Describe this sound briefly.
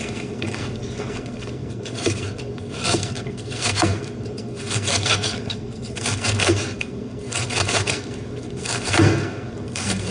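Chef's knife shredding a head of cabbage on a plastic cutting board.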